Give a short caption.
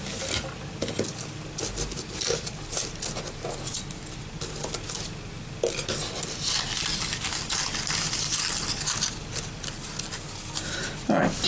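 Irregular small clicks, taps and rustles of a metal cutting die, cardstock and plastic cutting plates being handled on a craft mat.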